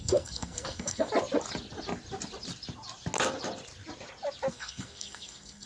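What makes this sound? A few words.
chicken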